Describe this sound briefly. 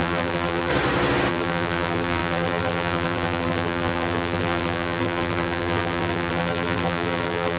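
Toro Snow Commander snowblower's two-stroke engine running steadily.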